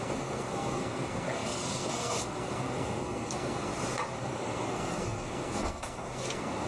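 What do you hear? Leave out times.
Steady room hum with faint voices in the background.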